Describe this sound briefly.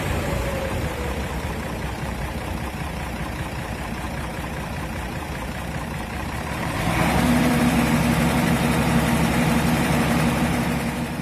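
A mobile crane's engine runs steadily, lifting and lowering a sailing yacht on slings. The engine note steps in level and pitch between takes and falls briefly in pitch in the quieter middle part.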